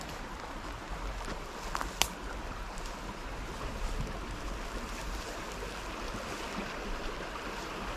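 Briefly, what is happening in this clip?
Shallow park river flowing, a steady rushing of water.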